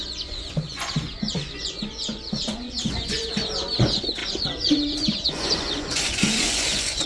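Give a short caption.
A crowd of baby chicks peeping nonstop inside cardboard poultry shipping boxes, in a dense chorus of short, high, falling peeps.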